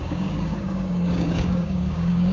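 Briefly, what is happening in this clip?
Suzuki Jimny's engine running steadily as the 4x4 crawls past over a dirt trail, with scattered crackles from its mud tyres rolling over twigs, leaves and stones.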